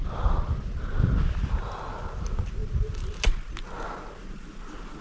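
Rustling and handling noise from someone moving through brush, over an uneven low rumble, with one sharp click about three and a half seconds in.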